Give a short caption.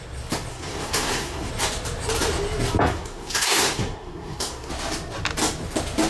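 Chisel cutting into the spruce top of an old violin.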